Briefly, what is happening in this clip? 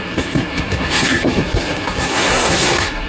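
A cardboard box being opened and a jersey in a clear plastic bag handled on the table.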